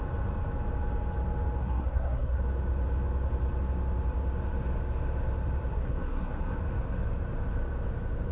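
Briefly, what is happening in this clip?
Volvo semi truck driving on the road: engine drone and road noise making a steady low rumble, with a few steady tones above it.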